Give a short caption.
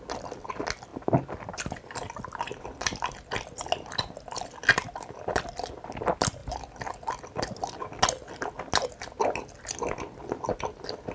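Close-miked chewing of gummy hamburger candies: a steady stream of short, sticky mouth clicks.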